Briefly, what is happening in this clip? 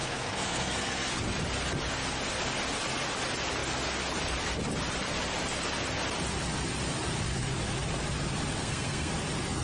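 A hailstorm with heavy rain: hailstones and rain striking streets and cars as one dense, steady hiss.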